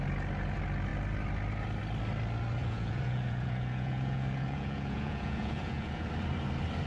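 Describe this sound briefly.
Off-road 4x4's engine running under steady load while driving over a rough dirt road, heard from inside the cab.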